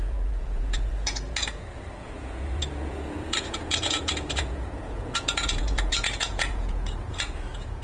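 Metal spanner clinking and scraping on the cylinder-head nuts of a 66cc two-stroke bicycle engine kit as they are worked: many short metallic clicks coming in quick clusters.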